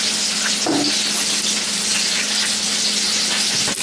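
Chicken breasts sizzling steadily as they fry in a pan, under a low steady hum, with one brief knock about a second in.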